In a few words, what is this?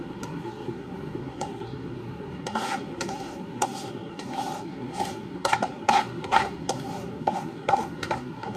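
wok scraping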